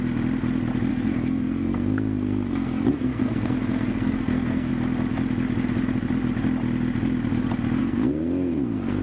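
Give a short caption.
Motorcycle engine running under way, heard up close from a camera fixed to the bike.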